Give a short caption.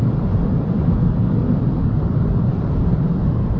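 Steady road and wind noise of a BMW i3 electric car driving at speed: a constant low rumble of tyres and air, with no engine note over it.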